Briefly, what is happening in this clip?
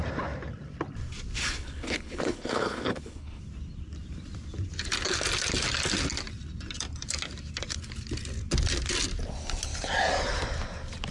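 Handling noises on a boat deck: scattered sharp clicks and taps.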